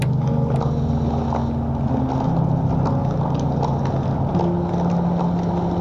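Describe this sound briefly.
A claw hammer driving a nail into a wooden fence rail.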